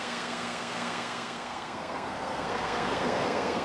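Road traffic noise: a car passes close by, its rush building to its loudest near the end. A steady low hum can be heard under it for the first couple of seconds.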